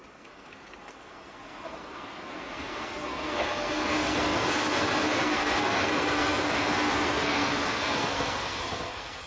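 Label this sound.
train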